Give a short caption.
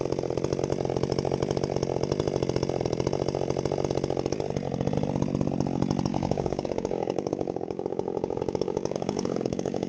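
Stihl chainsaw idling.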